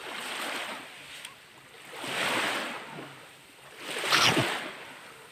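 Small sea waves washing onto the beach, a noise that swells and fades three times about two seconds apart, the loudest a little past halfway.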